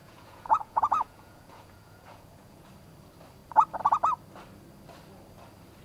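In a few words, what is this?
zebra dove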